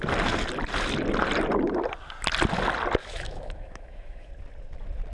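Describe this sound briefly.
Water splashing and churning around an action camera as a swimmer moves through the pool.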